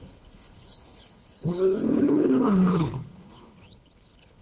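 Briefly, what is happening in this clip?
Male African lion roaring.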